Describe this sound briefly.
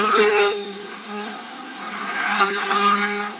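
CNC router spindle running at a steady pitch while its bit cuts into a hard wood guitar body.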